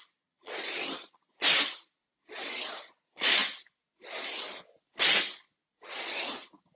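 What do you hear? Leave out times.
A man doing slow-paced bhastrika (bellows breath) pranayama, forceful breathing through the nose.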